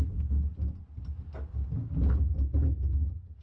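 Hands rubbing and pressing foil-faced sound-deadening sheet onto a VW Super Beetle's steel floor pan, working it down into the pan's ribs: a deep uneven rumbling from the pressed panel with scattered scrapes and clicks.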